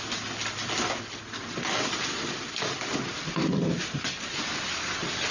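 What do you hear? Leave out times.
Green bubble-wrap packing being pulled and peeled off by hand: a dense plastic crinkling and crackling with many sharp little snaps.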